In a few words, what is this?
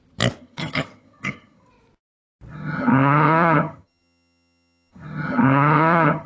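cow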